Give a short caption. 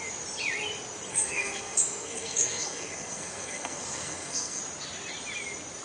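Tropical rainforest ambience: many birds calling and chirping, including short, quick falling whistles, over a steady high-pitched insect drone.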